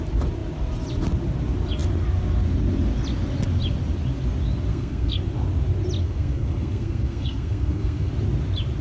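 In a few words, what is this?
animal call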